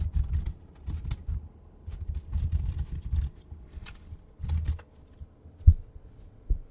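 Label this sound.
keyboard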